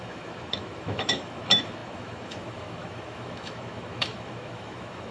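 Close-up eating sounds: a handful of short, sharp, irregular clicks and smacks from someone chewing, the loudest about one and a half seconds in.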